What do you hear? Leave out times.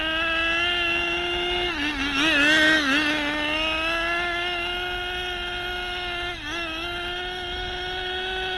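Tamiya TG10 Mk.1 RC car's small nitro glow engine running at high revs, its pitch mostly steady.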